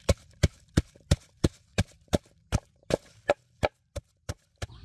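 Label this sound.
mortar and pestle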